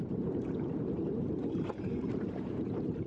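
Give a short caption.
Steady wind buffeting the microphone on a boat at sea, with a few faint splashes of choppy water.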